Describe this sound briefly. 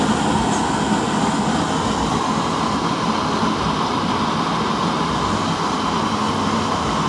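Double-burner oil stove running with both burners lit: a steady rushing noise from the flames and the electric blower fans mounted under the stove.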